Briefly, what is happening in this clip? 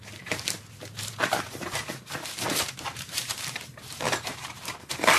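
Rubber inner tube being pushed by hand in between a minivelo bicycle's rear rim and tire, making irregular rubbing, scuffing and rustling noises.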